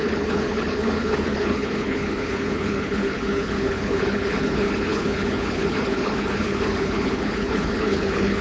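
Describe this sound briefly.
Tractor-driven flour mill and oil expeller running together: the diesel tractor engine and the belt-driven grinding machinery make a loud, steady drone with a strong hum.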